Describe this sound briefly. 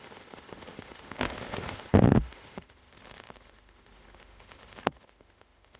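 Old film-leader crackle.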